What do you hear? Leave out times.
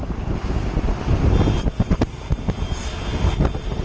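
Wind buffeting the microphone of a camera on a mountain bike riding fast on a road, a steady low rush with road noise mixed in.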